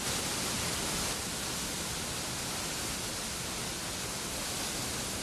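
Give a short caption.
Mountain waterfall pouring into a rock plunge pool.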